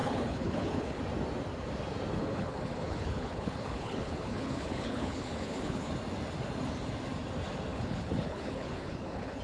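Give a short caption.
Intermodal freight train's cars rolling past at steady speed: wheels rumbling and clacking over the rail joints.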